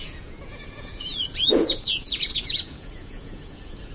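A songbird sings a short run of quick, high, down-slurred notes in the middle, over a steady high hiss. A brief sharp sound, the loudest moment, comes just as the notes begin.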